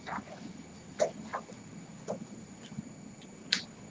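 Near-quiet room with a few faint, short clicks and ticks at irregular intervals, the clearest a little past a second in and just before the end.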